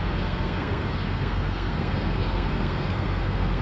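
Steady outdoor background noise with a low rumble and no distinct events.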